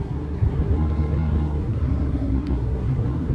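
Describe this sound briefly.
Car driving on the road.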